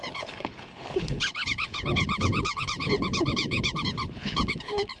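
A dog chewing a squeaky chew toy, squeezing out rapid squeaks several a second in runs: a short run at the start, a long run through the middle and short bursts near the end.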